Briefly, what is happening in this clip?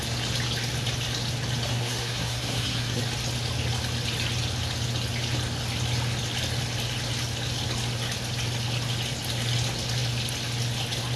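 Koi jostling and mouthing at a pond's surface: a steady patter of small slurps, drips and splashes, over a steady low hum.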